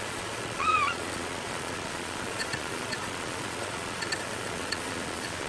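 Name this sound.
kitten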